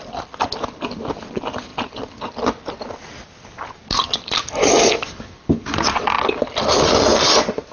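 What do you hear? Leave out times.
Close-miked eating of jajangmyeon.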